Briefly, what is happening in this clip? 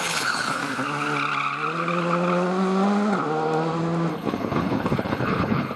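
A Škoda Fabia rally car at full stage pace. The engine revs climb and fall several times as it shifts and lifts for corners, and tyres scrabble and slide on loose dirt and gravel between the revs.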